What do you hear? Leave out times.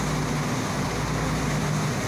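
An engine running steadily: a continuous drone with a pulsing low rumble underneath.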